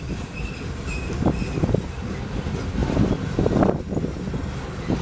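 Loaded coal train cars rolling through a grade crossing, the steel wheels clattering in uneven knocks over the rail joints and crossing, over a steady low rumble.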